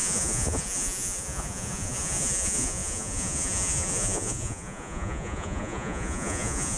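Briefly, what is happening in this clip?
Ocean water rushing and splashing around a surfboard-mounted action camera, with wind buffeting the microphone, as a longboard paddles into and rides a wave.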